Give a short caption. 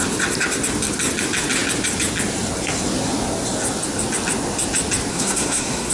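Paper tortillon dabbed and rubbed on charcoal-covered drawing paper, a faint run of quick light ticks and scratches that comes in short bursts with brief pauses. These are small strokes picking out skin pores in the charcoal.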